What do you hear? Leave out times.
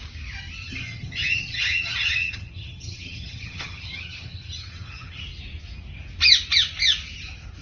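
Aviary birds calling.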